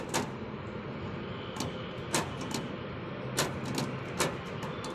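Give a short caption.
Long-handled lever hand riveter working as rivets are set to fix a number plate to a pickup's front bumper: a series of about ten sharp clicks and snaps at uneven intervals as the handles are squeezed and the rivets set.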